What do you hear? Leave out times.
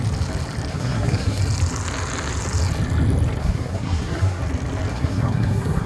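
Tap water running over a clear plastic waterproof phone pouch, heard from the phone's microphone sealed inside it: a loud, steady rush with a strong low rumble.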